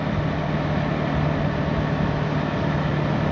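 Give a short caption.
Husqvarna Svartpilen 401's single-cylinder engine running at a steady cruise, with a constant rush of wind and road noise.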